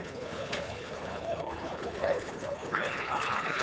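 Hoofbeats of pairs of light draught horses, working forest horses, trotting on a dirt track as they are led past, under the chatter of a crowd of spectators that grows louder near the end.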